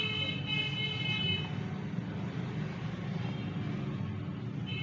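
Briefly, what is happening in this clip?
Steady low background rumble.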